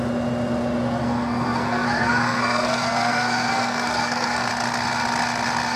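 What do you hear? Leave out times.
A shop machine's electric motor running with a steady hum.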